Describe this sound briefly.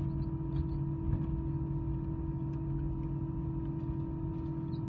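Cabin noise inside an Airbus A320-214 taxiing, heard from a seat over the wing: its CFM56-5B engines run at low taxi thrust as a steady hum with several held tones.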